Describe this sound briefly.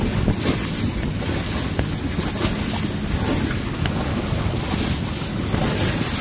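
Wind buffeting the microphone on a sailboat under sail, a steady gusty rush, with the hiss and wash of sea water along the hull swelling now and then.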